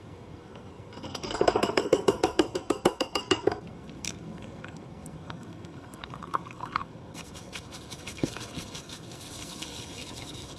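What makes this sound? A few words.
matcha whisk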